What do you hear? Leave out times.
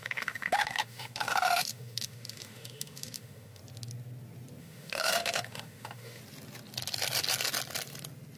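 Plastic candy wrappers and small plastic candy containers handled and opened by hand.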